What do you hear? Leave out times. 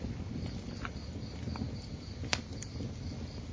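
Wood fire of split kindling sticks burning.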